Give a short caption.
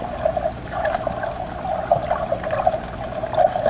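Underwater sound picked up by a camera held below the surface.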